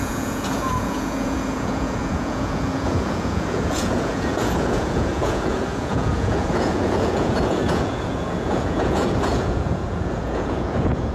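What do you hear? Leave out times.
New York City subway train running on the track with a steady rumble and hum.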